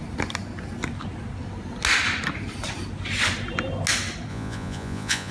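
Hard plastic clicks and snaps from an X-Shade bike phone holder as its clamp and cradle parts are pressed and fitted together by hand: two loud sharp snaps about two seconds apart, with softer clicks and a brief rustle between them.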